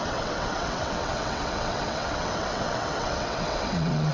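Electric heat gun blowing steadily on its maximum setting, a constant rushing hiss.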